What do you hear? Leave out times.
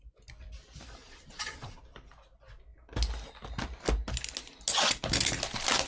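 Plastic shrink wrap crinkling and tearing as it is stripped off a Panini Prizm trading card box, with sharp cardboard clicks as the box is opened.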